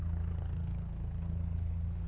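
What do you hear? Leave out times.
Helicopter running at hover: a steady low rotor beat under a turbine hum.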